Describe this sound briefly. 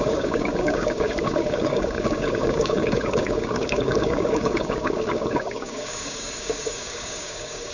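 Scuba regulator breathing underwater.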